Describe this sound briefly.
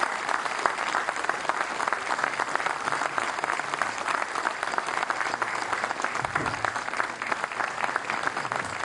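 A large crowd applauding, many hands clapping in a steady, sustained round.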